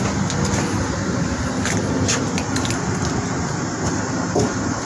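Steady outdoor background noise with a faint hum, and a few short clicks and taps scattered through it.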